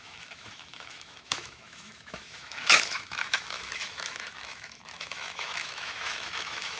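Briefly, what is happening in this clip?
Inflated latex modelling balloons squeaking and crackling as they are rubbed, squeezed and twisted by hand into a balloon figure.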